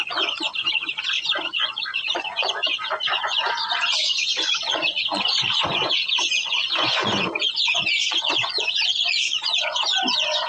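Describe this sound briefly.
A brood of young kampung (Indonesian native) chicks peeping without pause, many shrill chirps overlapping.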